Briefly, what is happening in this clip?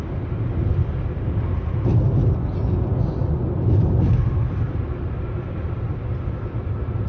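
Tyre noise of a car on concrete highway pavement, heard inside the cabin.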